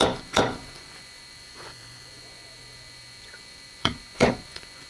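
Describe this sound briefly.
A rawhide mallet striking a metal basketweave stamp into leather laid on a stone slab, setting each impression of the pattern. There are nine sharp taps in three bursts.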